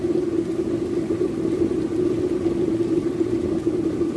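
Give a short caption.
Tough Mama NTMJK18-G 1.8 L glass electric kettle heating water to a boil: a steady, loud noise of churning, bubbling water.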